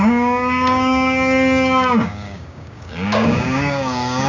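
Cattle mooing: two long calls, the first held steady for about two seconds, the second starting about three seconds in and wavering up and down in pitch.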